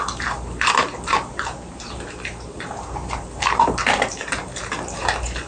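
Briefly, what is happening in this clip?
A kelpie chewing and crunching a dog treat.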